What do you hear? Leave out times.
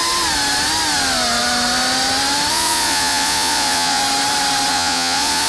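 FPV quadcopter's brushless motors and propellers whining loudly, heard from on board.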